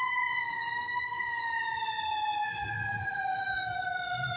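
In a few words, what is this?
siren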